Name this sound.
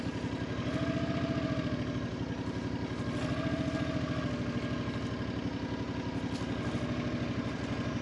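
motorcycle engine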